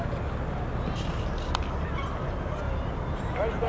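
A baseball pops into a catcher's leather mitt once, sharp and loud, right at the start, with a fainter click just under two seconds later, over a steady outdoor background.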